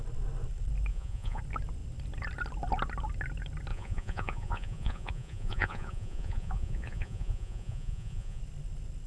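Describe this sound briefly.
Sound recorded underwater.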